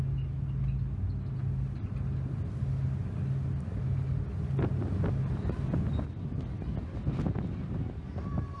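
Low, steady hum of a ferry's engines running under way, with wind buffeting the microphone in gusts that grow stronger about halfway through.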